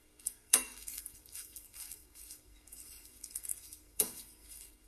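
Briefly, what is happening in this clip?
A silicone spatula stirring a soft mixture of mashed banana and grated coconut in a ceramic bowl: faint scraping, with three light knocks of the spatula against the bowl.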